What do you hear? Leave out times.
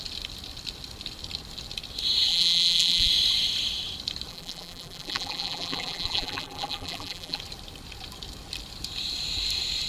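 Scuba diver breathing through a regulator underwater, heard through the camera housing.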